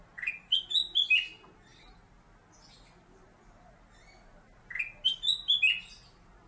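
Caged black-crested bulbul (kutilang emas, Pycnonotus melanicterus) singing: two matching short phrases of about five quick notes each, about four seconds apart.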